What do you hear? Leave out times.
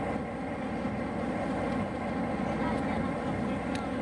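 Steady hum of a standing passenger train with its diesel locomotive idling.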